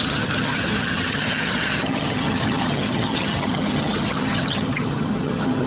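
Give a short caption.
Soybeans pouring into a stainless steel bowl: a steady rushing hiss that breaks off and starts again a few times. A low steady hum runs under the later part.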